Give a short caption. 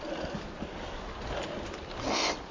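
Mountain bike on a dirt forest singletrack: a steady low rumble of tyres and wind on the microphone, with the chain and frame rattling. Sharp knocks come over roots and bumps.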